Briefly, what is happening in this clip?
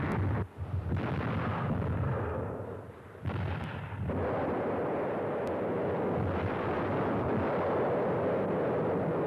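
Artillery fire and shell bursts blending into a continuous din.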